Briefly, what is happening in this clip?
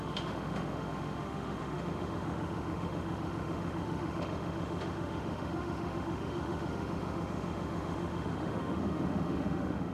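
A narrowboat's inboard diesel engine running steadily at low revs, a low, even throb.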